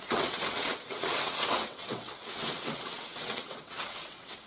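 Thin plastic packaging bag crinkling and rustling as it is pulled open and worked off a boxed unit by hand, with a sharp loud rustle about a third of a second in.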